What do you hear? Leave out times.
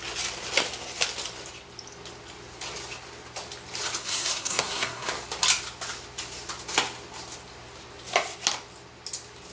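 Irregular crackling and clicking from food and its paper packaging being handled at the table during a meal, thickest in the first two-thirds and tailing off, over a steady low room hum.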